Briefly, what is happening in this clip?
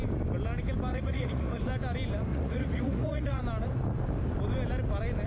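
Steady, loud rumble of wind on the microphone over a running vehicle, with a voice-like warbling that comes and goes throughout.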